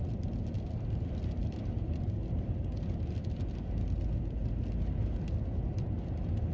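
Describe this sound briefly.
Car driving in rain: a steady low rumble of road and engine noise, with faint scattered ticks of raindrops over it.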